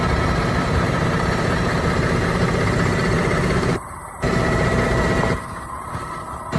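Valtra T174 tractor's six-cylinder diesel engine idling steadily, heard close at the rear of the tractor. The level drops abruptly twice, about three and a half and five and a half seconds in.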